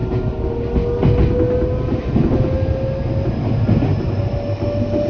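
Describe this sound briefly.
Eidan (Tokyo Metro) 8000 series electric train running, heard from inside the car.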